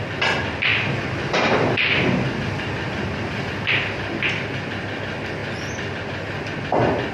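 Snooker balls clicking: the cue tip strikes the cue ball and the balls knock together. There are about six sharp clicks, roughly in pairs, then a duller knock near the end.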